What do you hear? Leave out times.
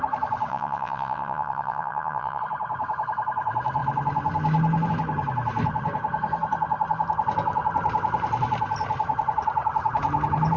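Police car siren in a rapid warble, heard from inside the pursuing patrol car.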